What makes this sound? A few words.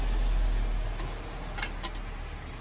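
rumble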